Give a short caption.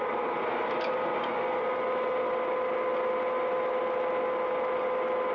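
Clausing Boravia SUS63H2000 engine lathe running under power, a steady whine with a few faint ticks.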